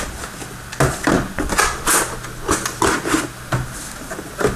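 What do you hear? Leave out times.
Clear plastic packaging bag crinkling and crackling as it is handled and opened.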